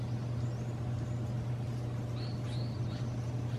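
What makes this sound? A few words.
songbird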